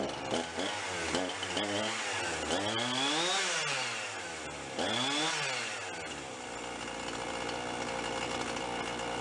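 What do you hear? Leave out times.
Husqvarna two-stroke chainsaw engine catching on the pull and running, idling between repeated throttle revs that rise and fall back down. The throttle returns to idle after each rev: the saw now runs right after its repair.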